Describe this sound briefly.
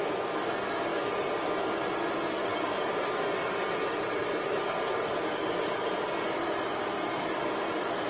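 Kirby Legend II upright vacuum cleaner running steadily while pushed back and forth over carpet.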